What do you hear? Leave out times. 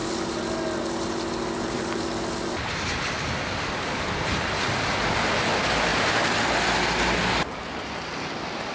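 Ambient sound on a moored river boat: a steady machine hum with even tones.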